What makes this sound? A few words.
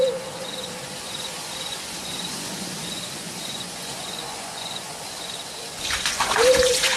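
owl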